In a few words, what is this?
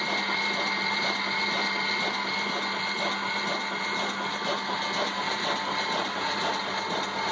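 stationary engine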